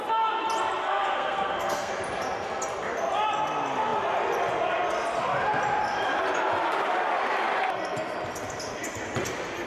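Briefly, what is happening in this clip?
Futsal game sound in a large sports hall: a ball being kicked and bouncing on the court, with voices of players and spectators shouting throughout, all echoing in the hall.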